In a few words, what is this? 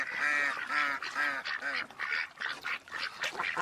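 birds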